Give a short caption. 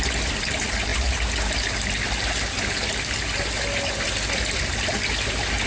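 Steady trickle of water running in a koi pond.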